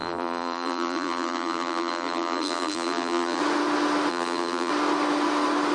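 Induction cooktop being switched on. Its control panel gives a short high beep, then the cooling fan spins up within about a second to a steady hum with a low tone that rises slightly and settles. Two light clicks come about two and a half seconds in.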